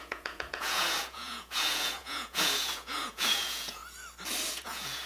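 Rapid light tapping, about eight taps a second for a little over a second, as an eyeshadow brush is tapped against the palette. It is followed by a run of breathy puffs of air.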